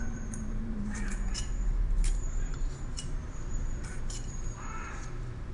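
Carving knife slicing thin shavings from a basswood block in short, crisp cuts at uneven intervals, over a steady low hum.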